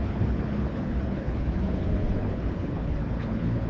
Limoges, Place Denis-Dussoubs, Talons aiguille
Dimanche matin dans la circulation...